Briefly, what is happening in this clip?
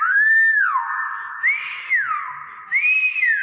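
Hill myna whistling.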